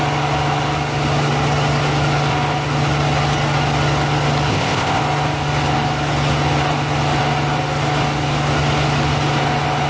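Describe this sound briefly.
A steady mechanical hum with a strong low tone and an even hiss throughout, with no distinct clock ticks standing out.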